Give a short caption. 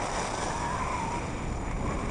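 Skis sliding and carving over groomed snow with wind rushing over the microphone at speed.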